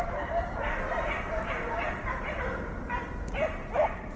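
A pack of deer-hunting hounds baying, several voices overlapping in short, wavering cries.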